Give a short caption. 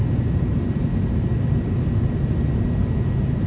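Steady cabin noise of an Airbus A350-1000 under way: an even, low rumble of its Rolls-Royce Trent XWB engines and airflow, with a faint steady whine on top.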